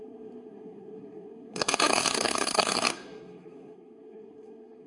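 Gas metal arc (MIG) welder striking a short tack weld with .035 wire: the arc crackles loudly for about a second and a half, starting about two seconds in, then cuts off abruptly.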